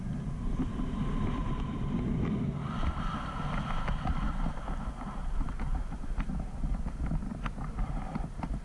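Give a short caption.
Wind rushing over a helmet-mounted camera's microphone on a fast mountain-bike descent, with knocks and rattles as the bike runs over bumps on a dirt trail.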